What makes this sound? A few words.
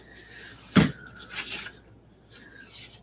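bottle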